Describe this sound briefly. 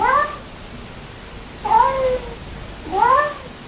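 A cat yowling over and over.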